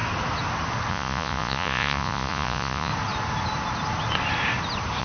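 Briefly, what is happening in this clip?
Outdoor ambience.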